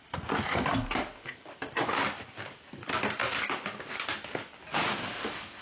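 Crinkling and rustling of trading-card pack wrappers and cards being handled, in irregular bursts of crackle and tapping.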